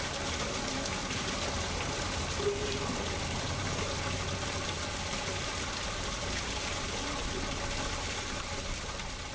The noise cannot be everywhere at the same time. At night streets can become surprisingly quiet. That can give you the chance to filter out some particular details: you hear the steps of a woman coming home, kids that are still awake, somebody vacuuming the living room and drainage water in the sewers.